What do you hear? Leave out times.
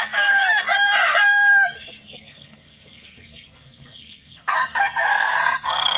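Gamecocks crowing.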